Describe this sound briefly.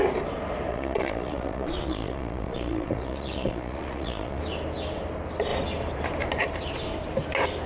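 Small birds chirping over and over.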